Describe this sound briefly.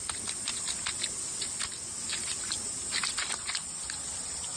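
Bare feet stepping in wet mud.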